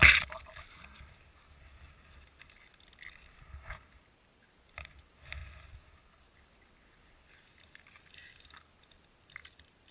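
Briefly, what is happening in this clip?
A paraglider crashing down through snow-laden conifer branches.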